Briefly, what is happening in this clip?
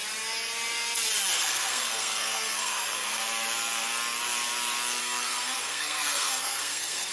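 Cordless 12-volt hand planer running and taking passes on wood.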